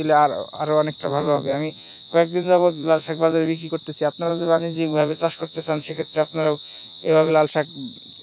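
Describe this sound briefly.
Crickets keeping up a steady, high-pitched drone, under a man talking with short pauses.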